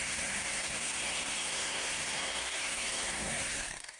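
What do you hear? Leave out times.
Makita electric drill spinning an earth-auger bit down into soil.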